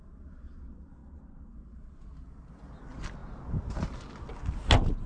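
The side-hinged rear door of a Lada Niva Travel being swung shut: a few light knocks, then one loud slam near the end.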